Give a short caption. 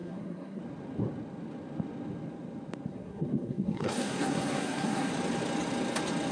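Steady cockpit noise of a taxiing Boeing 737-800: a constant hum and rush of engines and air conditioning.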